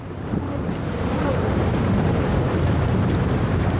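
Wind buffeting the microphone over the wash of choppy sea and waves breaking against a rock jetty, fading in over the first second.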